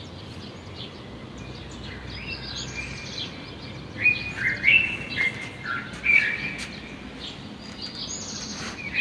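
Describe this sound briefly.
Songbirds singing at dawn.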